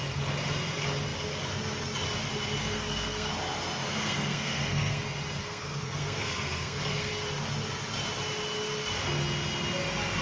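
Electric drill running steadily, turning the boring bit of a door lock-mortising jig as it cuts into the edge of a wooden door.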